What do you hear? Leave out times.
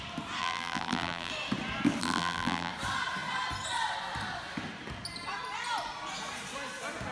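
Basketball bouncing on a hardwood gym floor during play, with voices of players and spectators calling out, echoing in a large gym.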